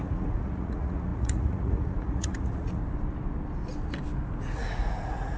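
Steady low rumble of distant traffic, with a few faint, sharp clicks.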